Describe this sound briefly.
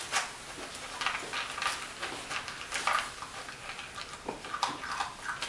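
Golden lab puppy eating dry food from a plastic bowl: irregular faint crunching and clicks of kibble knocking against the bowl.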